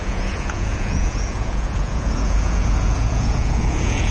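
City street traffic: a steady rumble of passing motor vehicles.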